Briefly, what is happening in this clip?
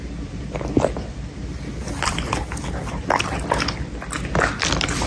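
Small dog chewing tiny pieces of treat, a scatter of short, sharp crunches and bites.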